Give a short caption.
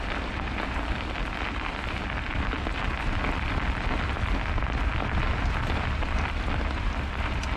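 Steady rushing noise of a bicycle ride in snow: tyres rolling over a snowy road with a dense fine crackle, and low wind rumble on the microphone.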